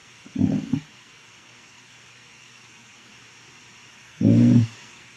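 Two brief, low, wordless hums or grunts from a man's voice, one about half a second in and one near the end, with silence between them.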